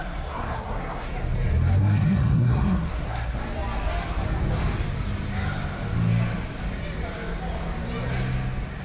Chongqing N. Rd., Datong Dist. - walking on the Road
walking on the Road, Through a variety of different shops
Please turn up the volume a little
Binaural recordings, Sony PCM D100 + Soundman OKM II